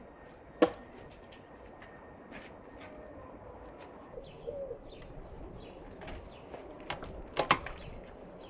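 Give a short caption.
Handling sounds of bread dough being worked on parchment paper and plastic wrap with a metal utensil: scattered sharp clicks and rustles.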